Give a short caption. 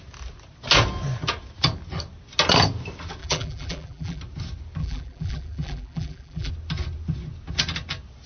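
Metal tools knocking, scraping and clinking on a gas furnace's sheet-metal cabinet and gas piping during disassembly, with a few sharp knocks.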